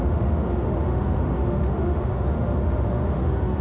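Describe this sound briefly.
Steady, mostly low-pitched engine and road noise heard from inside the cab of a vehicle cruising at highway speed.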